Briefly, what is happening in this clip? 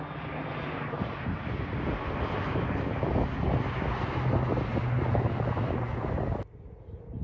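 Fixed-wing firefighting air tanker flying over.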